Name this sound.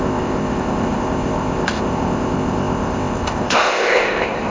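pistol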